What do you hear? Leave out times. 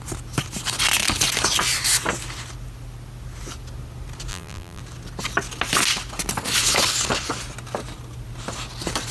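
Cardboard toy box being handled and opened: intermittent scraping and rustling of the cardboard with several sharp clicks.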